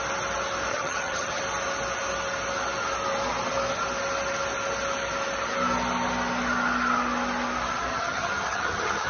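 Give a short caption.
CNC milling machine cutting a metal block with an end mill under a hissing mist-coolant spray.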